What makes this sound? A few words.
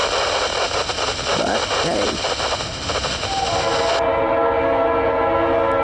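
train horn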